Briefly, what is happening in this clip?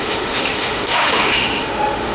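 Pliers and hands working a channel catfish on a wooden cutting board while its skin is pulled off.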